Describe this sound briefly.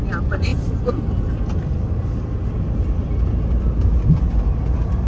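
Steady low road rumble of a moving car heard from inside the cabin.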